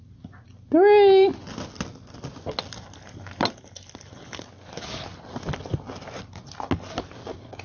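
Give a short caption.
Biting into and chewing a large mouthful of a four-patty cheeseburger with lettuce: a long run of small wet crunches and mouth noises.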